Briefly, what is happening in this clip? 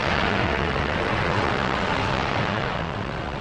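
Street traffic noise: a motor vehicle's engine running close by.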